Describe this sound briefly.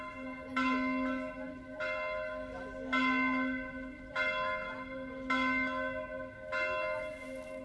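Single church bell, bell V of a six-bell ring, tuned to C (Do4) and cast by Carlo Chiappani of Trento in 1906, swung alone in the Tyrolean style.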